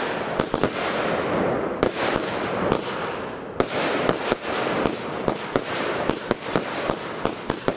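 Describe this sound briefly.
Professional fireworks display firing continuously: many sharp bangs in quick, irregular succession over an unbroken rushing noise from the launches and bursts.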